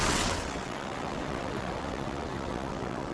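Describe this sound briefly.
Ocean surf washing and breaking around a wader's legs.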